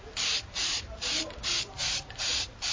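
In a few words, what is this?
spray can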